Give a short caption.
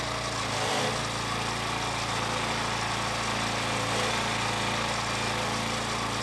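Timberking B-20 portable bandsaw mill's engine running steadily.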